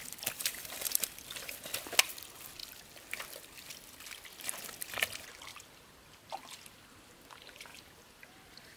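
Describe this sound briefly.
Water sloshing and dripping in irregular splashes as something is worked in shallow water.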